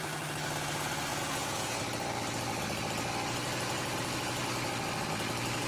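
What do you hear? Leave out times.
Husqvarna 365 two-stroke chainsaw at full throttle, ripping an oak log lengthwise into boards on a Logosol Timberjig.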